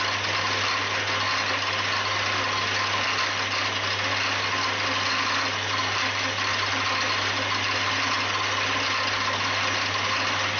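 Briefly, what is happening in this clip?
Milling machine running steadily, its spindle turning a small end mill that cuts the port into a model engine cylinder's valve seat face. It is a constant low hum with a steady whine over it.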